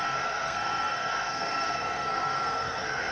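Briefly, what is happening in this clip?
Embossing heat tool blowing steadily while it melts embossing powder.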